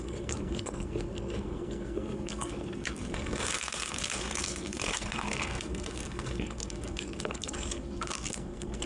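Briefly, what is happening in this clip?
Close-miked eating.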